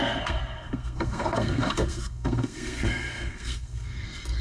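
Hard plastic cab HVAC housing and duct cover being handled and shifted by hand, giving a few scattered clicks and knocks.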